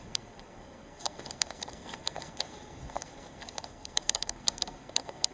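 Steady fan noise from a two-fan LG HVAC outdoor unit, broken by many irregular sharp clicks and crackles, bunched most densely a little before the end.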